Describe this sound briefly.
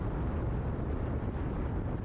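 Road and wind noise of a moving car: a loud, steady low rumble that does not change.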